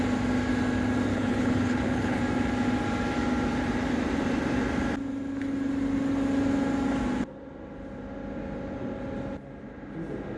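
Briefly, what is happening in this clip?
Railway station platform ambience: a steady low rumble with an electrical hum that holds a few steady tones.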